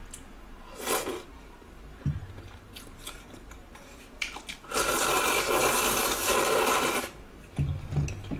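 A person eating ramen noodles: quiet chewing and small clicks, then one long slurp of noodles lasting about two and a half seconds, around the middle.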